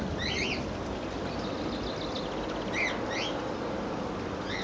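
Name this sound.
bird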